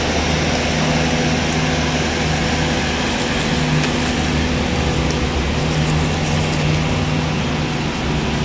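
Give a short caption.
Steady low engine rumble, a deep hum with no break.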